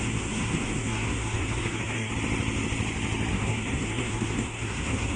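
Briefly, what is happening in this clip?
Prakash multi-crop thresher driven by a small stationary engine, running steadily while threshing crop: an even engine drone with a constant rushing noise from the machine over it.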